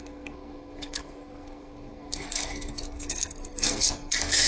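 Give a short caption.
Small cut-steel rose parts clinking and scraping against each other and against the steel rod stem as they are test-fitted by hand. Irregular light metallic clicks.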